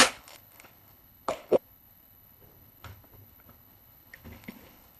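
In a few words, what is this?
cordless drill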